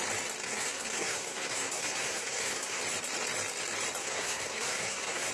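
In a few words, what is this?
cigarette machine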